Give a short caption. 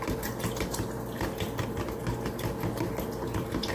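A fork whisking eggs, water and melted butter in a plastic bowl: fast, uneven clicking of the tines against the bowl, over a faint steady hum.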